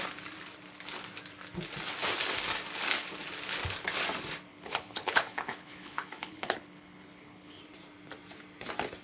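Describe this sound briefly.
Thin plastic courier mailer bag crinkling and rustling in irregular bursts as it is handled and opened.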